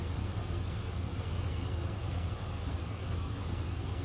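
Chevrolet Silverado 2500 pickup's gasoline V8 idling steadily, a low even drone.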